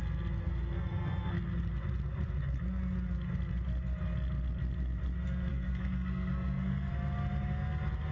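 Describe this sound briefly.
Toyota 4AGE 1600cc twin-cam four-cylinder on 48mm individual throttle bodies, in an MG Midget race car on track, heard from inside the open cockpit. The engine pitch climbs repeatedly and drops back at gear changes and lifts, over a heavy low rumble.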